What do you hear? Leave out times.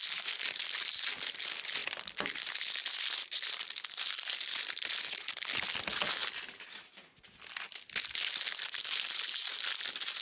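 Foil wrappers of Bowman Draft jumbo baseball card packs crinkling and tearing as the packs are ripped open by hand: an almost continuous rustle with a few brief lulls.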